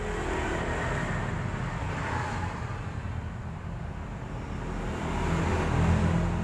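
Steady low background rumble, like distant road traffic, that swells and fades a few times.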